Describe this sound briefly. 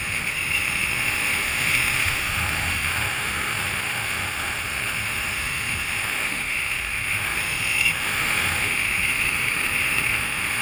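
Wind rushing over an action camera's microphone during a fast speedriding descent, with skis sliding over snow.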